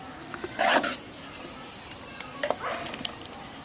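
A dog barks once, briefly, about a second in, with a few fainter knocks and scrapes a couple of seconds later.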